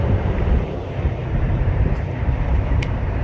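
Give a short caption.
Semi-truck rolling slowly on asphalt.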